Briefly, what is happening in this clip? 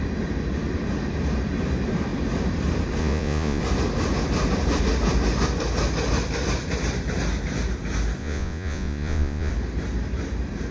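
Freight train of open hopper cars rolling past: a steady rumble of steel wheels on rail, with repeated clicking as the wheels cross rail joints.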